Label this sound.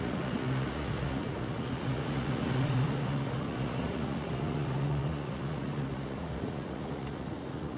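engine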